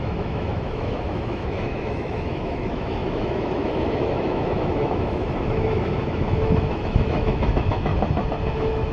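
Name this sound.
freight train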